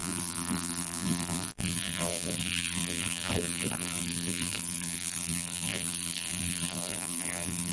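Diced beef fat starting to render, sizzling in a pan over an open fire, stirred and scraped with a wooden spatula, from about one and a half seconds in.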